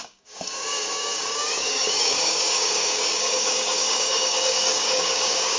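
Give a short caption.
A cordless drill with a step bit runs at speed as it bores through the wall of a plastic electrical enclosure.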